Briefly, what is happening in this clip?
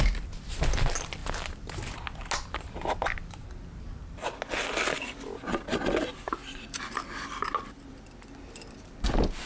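Parcel being unpacked by hand: a spell of rustling from the wrapping inside a cardboard box.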